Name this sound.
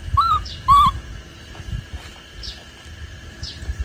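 monkey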